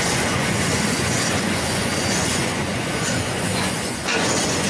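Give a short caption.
Freight train boxcars rolling past on a curving track: a steady rumble of steel wheels on rail.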